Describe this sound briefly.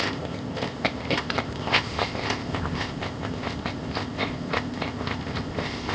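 Close-miked chewing and crunching of food, with many small crisp crunches all through, over a steady low hum.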